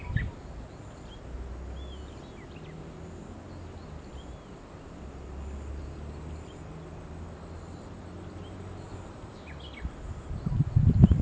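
Riverside outdoor ambience: a low steady rumble with a few faint, high bird chirps, then loud, irregular low buffeting about a second before the end.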